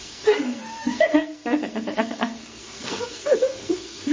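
Steady hiss of hands being washed, soapy skin rubbing and water at the sink, while a voice hums or sings wordless notes over it.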